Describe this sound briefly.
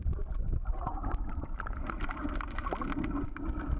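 Underwater sound picked up by a submerged camera: a steady low rumble of water moving around the housing, with many small clicks and crackles throughout.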